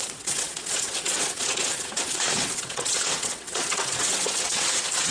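Thin clear plastic bag crinkling and rustling as a keyboard is worked out of it by hand, with irregular crackles, loudest about two seconds in.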